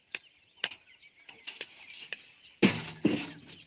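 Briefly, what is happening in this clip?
Fired clay bricks knocking together as workers pass and stack them by hand.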